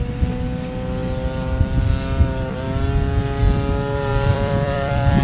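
Stinger 26cc gas engine of a Top Flite Beechcraft Staggerwing RC model airplane droning steadily in flight, its pitch dipping briefly about halfway through and growing louder near the end as the plane comes closer.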